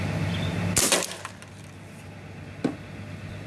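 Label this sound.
BB pistol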